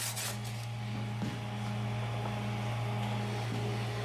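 A Secop BD35F 12 V compressor refrigeration unit running on a test run, a steady faint hum. In the first half-second a finger rubs and scrapes over the frost on its cold evaporator plate.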